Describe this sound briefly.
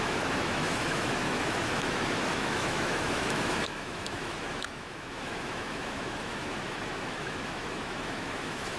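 Steady rushing noise of flowing water.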